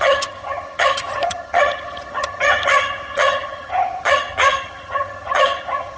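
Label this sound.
dog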